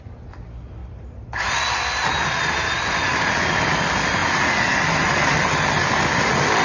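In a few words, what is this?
pole saw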